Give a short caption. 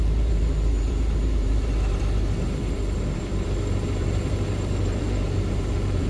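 Tri-axle dump truck's diesel engine and road noise heard from inside the cab while driving, a steady low rumble.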